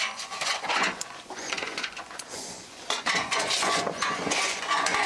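Thin sheet-metal pieces and a paper template being handled on a workbench: irregular scraping, rustling and light metallic clinks as the sheets are shifted and picked up.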